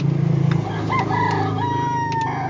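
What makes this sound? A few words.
rooster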